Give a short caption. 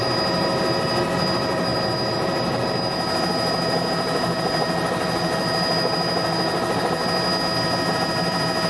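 Small helicopter's engine and rotor heard from inside the cockpit, running steadily through take-off and climb-out, with several steady whining tones over the rotor noise.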